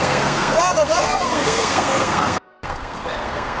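City street traffic noise with a steady engine hum in the first second and a half and voices talking nearby. The sound drops out briefly about two and a half seconds in, then the traffic noise goes on a little quieter.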